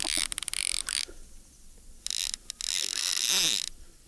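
Baitcasting reel's drag clicking in two rapid bursts, with a short pause between, as a hooked fish pulls line off the loosely set drag.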